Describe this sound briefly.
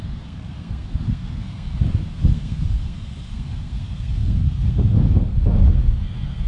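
Wind buffeting the microphone.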